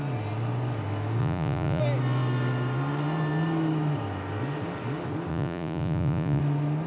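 Jet ski engine running close by, its pitch rising and falling as the throttle is worked, with a quick run of revs about four and a half to six seconds in.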